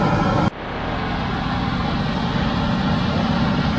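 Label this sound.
frying oil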